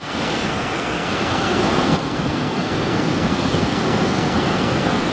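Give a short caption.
Ocean surf breaking and washing up a sandy beach: a steady, loud rushing wash of noise.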